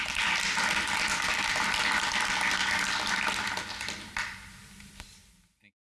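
Audience applauding at the end of a talk. It starts at once, holds loud for about four seconds, then fades out.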